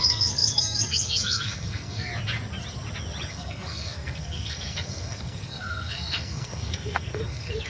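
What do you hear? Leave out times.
Wild birds chirping and calling in short high notes.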